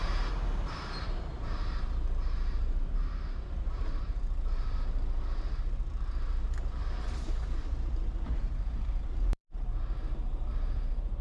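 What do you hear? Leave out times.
Semi-truck diesel engine running steadily while the rig manoeuvres back toward a loading dock, with a regular beeping throughout. There are short hisses of air brakes.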